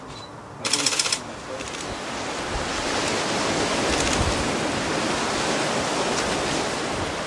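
A quick run of sharp clicks about half a second in, then a steady wash of choppy sea and wind.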